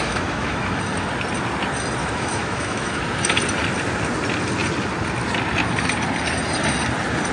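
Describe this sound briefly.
Manhattan street ambience.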